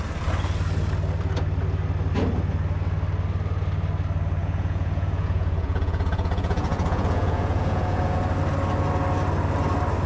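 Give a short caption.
Small farm tractor's engine running steadily as it drives.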